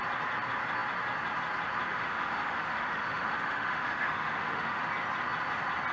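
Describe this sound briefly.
Sound decoders in HO-scale EMD SD40-2 locomotive models playing a steady diesel engine sound through small onboard speakers. The sound is thin, with little bass.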